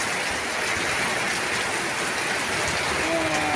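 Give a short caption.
Heavy rain falling steadily on roofs and foliage.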